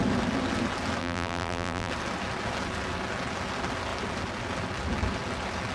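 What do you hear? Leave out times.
Thunderstorm: heavy rain falling steadily, with low rumbles of thunder.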